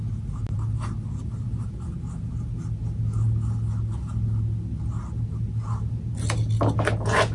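Light scratching and rubbing as two-part epoxy is worked with a thin wooden stick on small wooden wedges, over a steady low hum.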